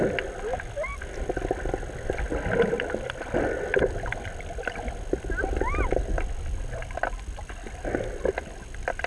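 Water sloshing and bubbling heard from just under the surface, muffled, with scattered small clicks and a couple of brief warbling chirps.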